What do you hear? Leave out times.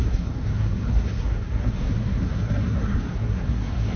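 Heavy, steady rumble inside the nose of a B-29 Superfortress rolling out along the runway after landing: its four radial engines throttled back, with airframe and wheel noise.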